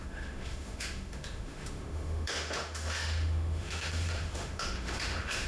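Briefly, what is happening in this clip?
Screwdriver and small pry bar clicking and scraping against the center-support snap ring inside a Toyota A340 automatic transmission case as the ring is worked out of its groove: a string of irregular metallic clicks and scrapes over a steady low hum.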